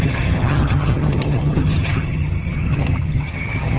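Wind buffeting an action camera's microphone as a mountain bike descends a dirt trail at speed, tyres rumbling over leaf-covered ground while the chain and frame rattle in short clicks. One sharper knock about three seconds in.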